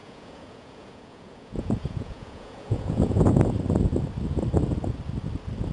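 Gusts of wind buffeting the microphone with an irregular low rumble, starting about two seconds in and growing louder, over a rustle of leaves in the hillside brush.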